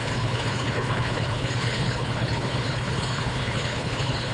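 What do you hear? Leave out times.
A steady, unchanging low engine drone of a heavy vehicle, like a diesel locomotive at idle.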